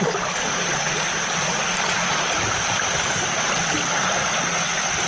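Creek water running steadily.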